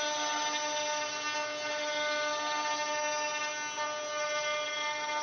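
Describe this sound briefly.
CNC router spindle running with a steady whine as its bit mills a block of wood into rounded pegs, with a constant hiss of cutting.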